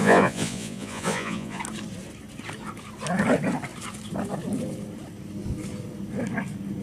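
Dogs vocalising during rough play between a black Labrador puppy and a Belgian Malinois. There is a loud outburst right at the start, another about three and a half seconds in, and smaller sounds in between.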